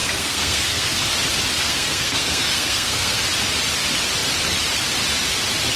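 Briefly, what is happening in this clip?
Light rain falling steadily: a continuous even hiss with faint ticks of single drops here and there.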